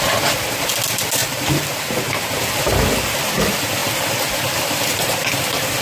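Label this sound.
hand saw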